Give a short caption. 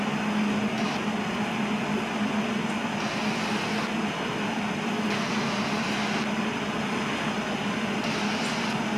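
Steady background hum and even rush of air-handling machinery in an indoor ice rink, with a constant low drone.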